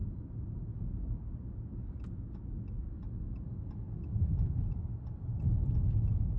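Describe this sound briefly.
Road and tyre noise inside a moving car's cabin: a steady low rumble, with a few brief knocks scattered through it.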